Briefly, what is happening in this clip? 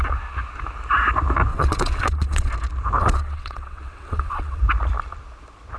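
Surf water splashing and sloshing against a foam surfboard and over the microphone, under a steady low rumble of wind buffeting the microphone.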